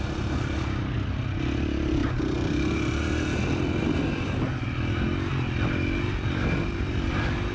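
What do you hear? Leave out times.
Small pit bike engine running under way, its note rising and falling repeatedly as the throttle is opened and eased.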